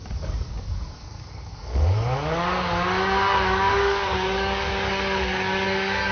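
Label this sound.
chainsaw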